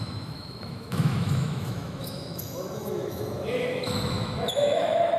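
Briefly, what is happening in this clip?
A basketball bouncing on a hardwood gym floor as it is dribbled in play, with players' voices calling out, all echoing in a large hall.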